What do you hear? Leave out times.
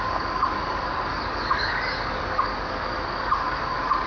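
Forest ambience of birdsong and insects.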